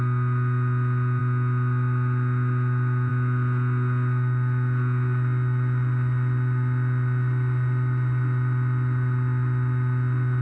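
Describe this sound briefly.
Skywalker FPV model plane's brushless electric motor and pusher propeller running at a steady cruise throttle, heard from the plane's own onboard camera.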